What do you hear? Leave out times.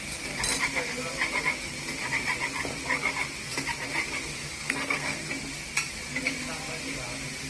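Chopped cabbage, pork and tofu sizzling on a hot table-top griddle, with metal spatulas scraping, tapping and chopping against the griddle plate in frequent short clicks.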